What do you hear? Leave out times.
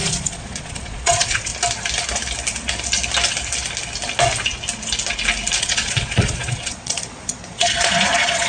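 Dumplings frying in hot oil in a nonstick pan.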